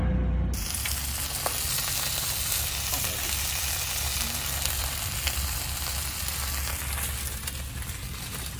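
Ham slices and fried eggs sizzling on a barbecue grill's flat griddle plate: a steady, even hiss that sets in suddenly about half a second in, after a low hum.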